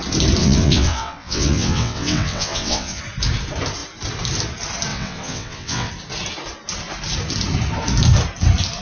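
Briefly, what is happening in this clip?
Rain falling steadily and running off a roof edge: a dense patter of drops and splashing water, with irregular low rumbles.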